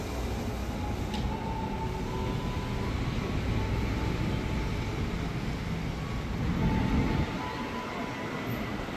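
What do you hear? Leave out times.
Electric commuter trains (KRL EMUs) running: a steady low rumble of motors and wheels on rail.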